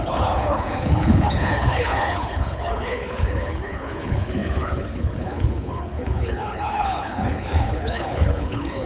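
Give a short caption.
A basketball being dribbled on a hardwood gym floor, with repeated bounces under continuous crowd chatter.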